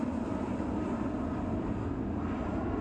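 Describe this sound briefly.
Boeing 757-200 twin turbofan jet.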